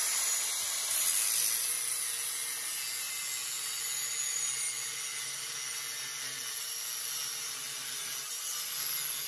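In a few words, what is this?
angle grinder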